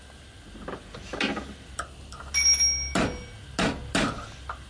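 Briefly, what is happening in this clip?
A hammer taps a pin punch, metal on metal, to drive the cross pin that holds the firing-pin cylinder and spring cap out of the side of a Stirling 14P .22 rifle bolt.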